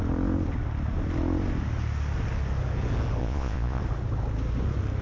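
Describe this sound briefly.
Enduro dirt bike engine revving hard as it is ridden, its pitch climbing and dropping again and again with throttle and gear changes, close to the rider's helmet-mounted microphone.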